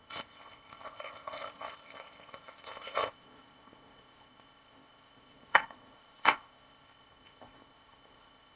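Water poured into an enamelled pot of crushed tomatoes and onions, splashing for about three seconds. A wooden spoon then stirs and knocks sharply against the pot twice, about two-thirds of the way in.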